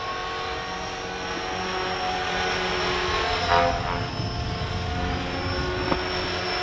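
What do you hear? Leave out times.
Align T-Rex 450 electric RC helicopter in flight: the whine of its brushless motor and rotors rises and falls in pitch as it circles.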